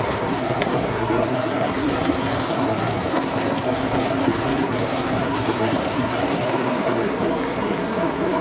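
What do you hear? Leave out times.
Used 2000-grit sandpaper rubbed lightly back and forth over the chrome-like coated parts of a Victorinox Deluxe Tinker pocket knife: a steady scratchy rubbing with small ticks, over a constant background hum.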